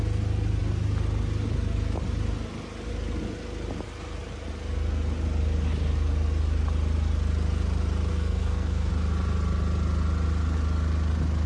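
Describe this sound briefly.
Steady low mechanical hum, like an engine or motor running, over quiet street ambience.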